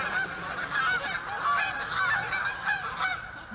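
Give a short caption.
A flock of Canada geese honking, many calls overlapping, as the flock takes off and flies away.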